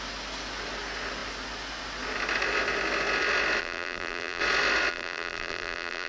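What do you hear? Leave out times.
Truck-mounted crane working.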